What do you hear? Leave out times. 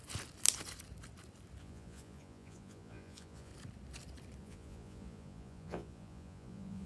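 Glossy slime being handled, with short crackly, squelching bursts.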